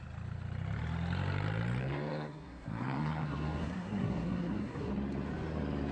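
Engine of a lifted off-road car revving hard under load as its mud tyre spins in bog peat: the pitch climbs for about two seconds, drops off briefly near the middle, then surges up and down several more times.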